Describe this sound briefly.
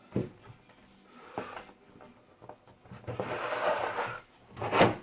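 A white floating shelf being slid onto its wall-mounted rail.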